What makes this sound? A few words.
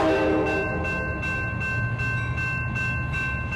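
train horn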